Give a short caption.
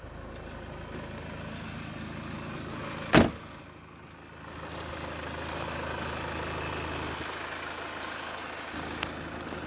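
Ford Galaxy's engine idling steadily.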